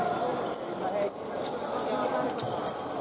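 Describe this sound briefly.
Fencing footwork thudding on a metal piste and scattered sharp clicks of épée blades, over continuous chatter from many voices echoing in a large hall.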